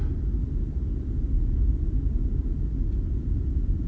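Steady deep ambient rumble with nothing over it and no change: the background drone laid under this atmospheric sci-fi audio drama, the hum of the space station setting.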